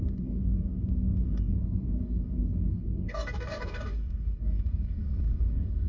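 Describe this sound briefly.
Steady low engine and road rumble inside a moving car at night.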